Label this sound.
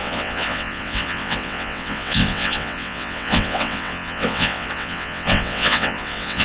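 wood knocking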